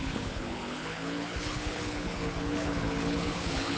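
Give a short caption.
A 1979 Camaro's 540 cubic-inch V8 held at steady high revs through a burnout, with the rear tyres spinning on the drag strip.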